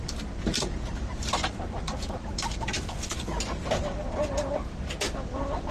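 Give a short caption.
Chickens settling on their roost making soft, low clucks and murmurs.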